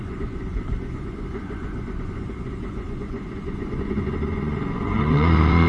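Personal watercraft engine running at a low rumble at idle speed, then throttled up about four seconds in, rising in pitch and getting louder before holding a steady higher note.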